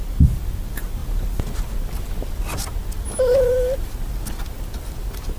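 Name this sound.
puppy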